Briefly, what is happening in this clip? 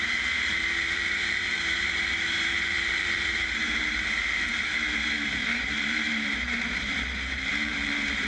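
Kart cross engine at race speed, heard from on board: its pitch rises and dips again and again as the throttle is opened and lifted, over a steady hiss.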